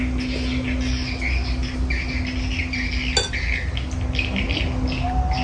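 Small birds chirping in the background, with a steady low hum and one sharp click about three seconds in.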